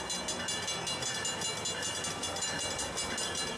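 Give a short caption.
Railroad crossing bells ringing in a fast, even rhythm as a passenger train approaches the crossing.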